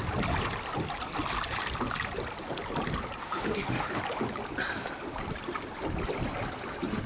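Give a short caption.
Wind buffeting the microphone over moving water, with splashing from a hooked fish thrashing at the surface on the line.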